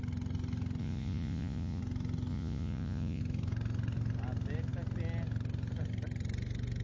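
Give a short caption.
Small wooden passenger boat's engine running steadily under way.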